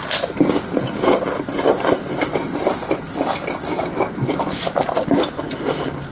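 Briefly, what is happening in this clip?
A person chewing a mouthful of leafy salad with onion and avocado.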